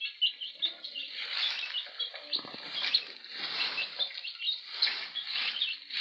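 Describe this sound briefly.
A brood of young chicks peeping rapidly and continuously while they peck at their food.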